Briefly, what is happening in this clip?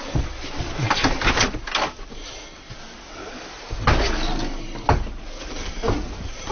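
Handling noises: a run of knocks and thumps with rustling, as a fitted carpet is pulled loose and carried and a door is handled.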